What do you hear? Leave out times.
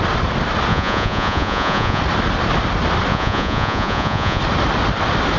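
Wind rushing over the microphone of a camera mounted on the outside of a car at highway speed, mixed with tyre and road noise: a loud, steady rush with no breaks.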